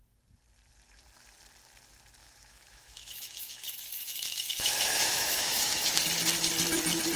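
Soundtrack effect building tension: a hissing noise swells from near silence, jumps much louder about five seconds in into a dense mass of fine clicks, and a steady low hum joins about six seconds in.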